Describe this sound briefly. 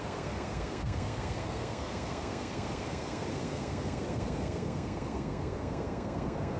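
Ocean surf breaking on a sandy beach: a steady, continuous wash of waves.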